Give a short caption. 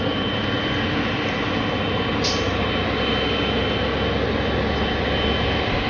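A Boeing 777-300ER's two GE90-115B turbofan engines run at taxi power: a steady jet whine with a high tone over a broad rush.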